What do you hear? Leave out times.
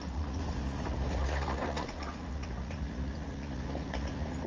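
Jeep engine running at low revs as it crawls up a rocky dirt trail, with irregular knocks and rattles as the tyres go over rocks.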